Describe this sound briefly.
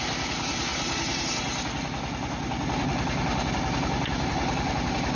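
Engine-driven homemade bandsaw mill running steadily while teak boards are sawn, with a high hiss that comes and goes over the engine drone.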